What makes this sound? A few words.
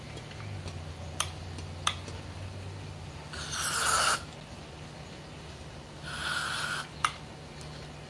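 aerosol spray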